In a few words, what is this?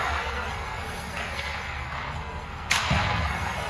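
hockey puck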